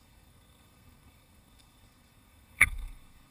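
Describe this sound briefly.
Quick clicks and knocks from hand work at a sport motorcycle's rear axle and brake caliper during safety wiring.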